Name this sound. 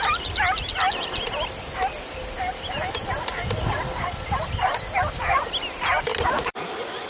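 bird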